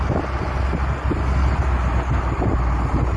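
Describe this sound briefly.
Heavy tractor engine running with a steady low drone, over irregular knocks and clatter from beet-harvest machinery.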